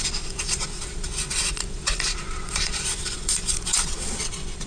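Glossy 1994 Pinnacle football cards being slid and flicked past one another in the hands: an irregular scatter of small sharp clicks and rustles, over a steady low hum.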